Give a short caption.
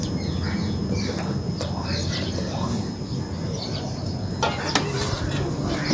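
Birds chirping.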